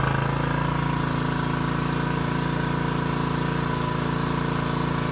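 Honda-clone single-cylinder engine of an All Power 2000 psi pressure washer running steadily, having just fired up on a pull start. It now starts on its own after a carburettor clean and new fuel line.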